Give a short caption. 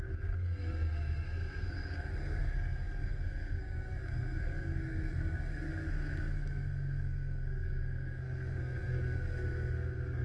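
Evinrude E-TEC G2 150 HO two-stroke outboard running under way.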